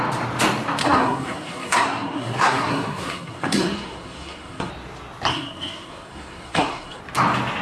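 Steel scaffolding tubes clanking as a person swings and catches from bar to bar: about nine sharp metallic impacts at uneven intervals, each trailing off in an echo in a large covered hall, with a brief ringing tone around five and a half seconds in.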